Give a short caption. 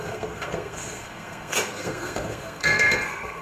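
Silicone spatula stirring a thick sweet vermicelli mixture in a steel pot, with soft scraping and small knocks.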